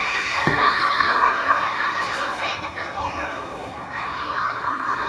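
Young children shouting and squealing as they play, high pitched cries that rise and fall, then a long held high shout starting about four seconds in.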